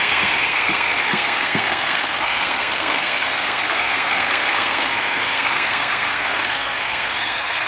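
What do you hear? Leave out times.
Handheld grinder with a stone-cutting disc grinding a concrete wall surface: a steady motor whine with grating from the disc, wearing down lumpy, honeycombed concrete to level it.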